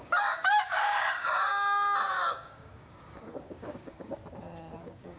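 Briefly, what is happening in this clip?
Roosters crowing again and again.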